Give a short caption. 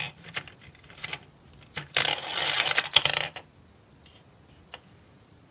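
Plastic toy gumball dispenser being worked: its knob is turned with a clicking rattle, and a gumball clatters down the clear plastic spiral chute into the tray. There are two rattling stretches.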